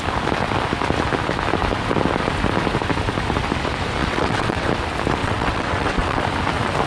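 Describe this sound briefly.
Steady rain falling on an umbrella held overhead: a dense, even patter of many small drop ticks that does not let up.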